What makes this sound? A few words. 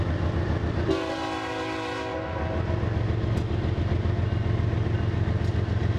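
train horn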